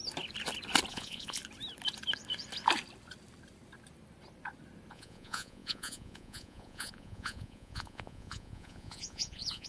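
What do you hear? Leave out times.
A freshly caught rohu flapping and splashing in the shallow pond water as it is handled and put into a mesh keep net, with irregular splashes, drips and knocks. Scattered bird chirps are heard.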